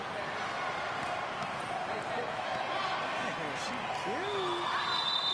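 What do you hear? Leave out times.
Youth basketball game in a gym hall: the ball bouncing on the hardwood court under steady spectator chatter, with a few short high squeaks.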